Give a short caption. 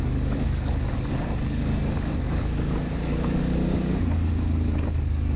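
Large adventure motorcycle's engine running while riding a sandy dirt track, its note rising and falling with the throttle, under heavy wind noise on the camera microphone. Occasional short knocks come through from the rough surface.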